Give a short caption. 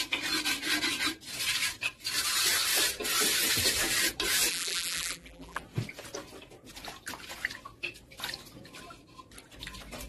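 Hands rubbing the surface of a hard white shell, a dry scraping hiss in long strokes with short breaks.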